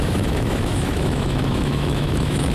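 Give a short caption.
Motorcycle engine heard on board, its pitch climbing under acceleration and stepping back down at each gear change, several times over, with heavy wind rush on the microphone.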